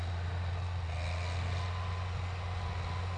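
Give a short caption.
Tractor engine running steadily as it pulls a disc cultivator across the field.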